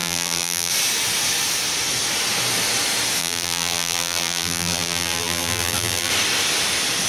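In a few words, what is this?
steam locomotive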